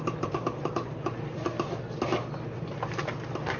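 A spoon scraping and tapping against a disposable aluminium foil pan as crumbly cookie crust mix is pressed into the bottom: irregular light clicks and scrapes, several a second.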